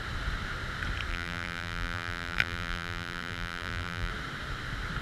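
Steady rush of flowing water, with a single sharp click about halfway through.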